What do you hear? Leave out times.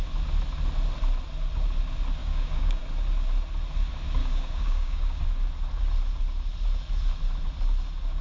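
Off-road vehicle driving slowly along a wet, rocky creek-bed trail: a steady low engine drone under a deep, uneven rumble.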